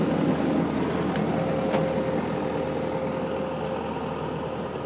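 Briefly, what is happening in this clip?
Tractor engine running steadily as it pulls a Grimme potato planter.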